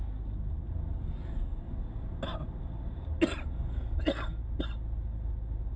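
A person coughing four times in short bursts in the second half, over the steady low drone of a car's engine and tyres heard from inside the cabin.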